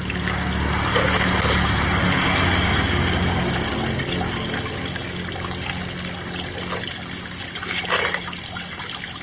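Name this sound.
water trickle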